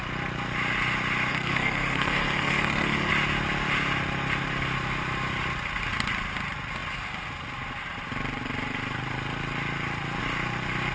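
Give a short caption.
KTM dirt bike engine running under way, its revs rising and falling several times as the rider works the throttle, over a steady rushing hiss.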